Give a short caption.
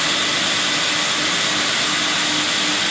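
Steady, loud whir and hiss of running woodworking machinery, such as a log band saw, with a faint broken hum underneath.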